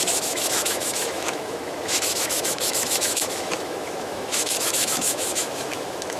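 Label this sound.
knife cutting rope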